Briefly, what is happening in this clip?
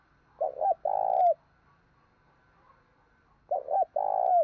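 Spotted dove cooing.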